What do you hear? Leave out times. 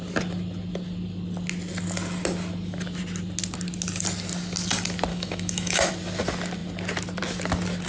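Handling of a cardboard washi tape box: the cardboard sleeve sliding and scraping, sharp clicks and taps of fingernails on the card, and crinkling of the plastic wrap around the tape rolls. A steady low hum runs underneath.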